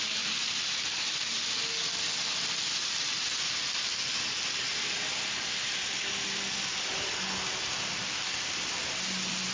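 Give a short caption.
Kato N scale model train running on its track under a DC power pack.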